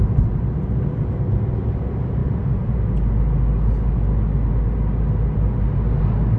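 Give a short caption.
Car driving on a road: a steady low rumble of engine and tyres.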